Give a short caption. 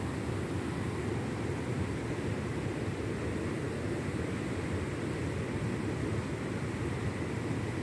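White water of a fast river rushing over rocks and a low cascade: a loud, steady, unbroken rush.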